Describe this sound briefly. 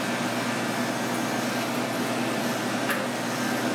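Electric dog grooming clippers running with a steady hum as the blade shaves through a matted coat, with a few faint ticks.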